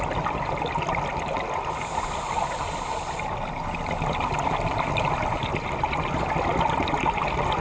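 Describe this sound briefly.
Scuba diver breathing through a regulator underwater.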